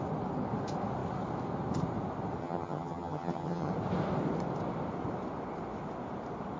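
Steady rushing of choppy sea water washing over a low concrete breakwater, mixed with wind buffeting the microphone.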